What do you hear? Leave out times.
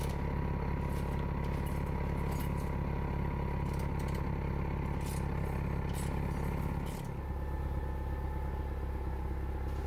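Subaru WRX's turbocharged flat-four idling steadily through a newly fitted Tomei Expreme titanium single-exit exhaust, run so it can be checked for an exhaust leak.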